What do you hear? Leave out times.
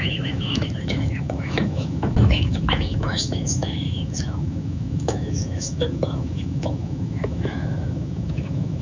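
A girl whispering quietly.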